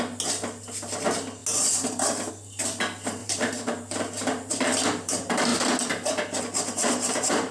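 Steel spatula scraping and clinking against a steel kadai as a crumbly chana dal filling is stirred and pressed, in a quick, uneven run of scrapes and knocks.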